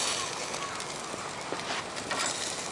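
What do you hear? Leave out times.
Irregular close rustling and crinkling with scattered light clicks, the sound of things being handled right by the microphone.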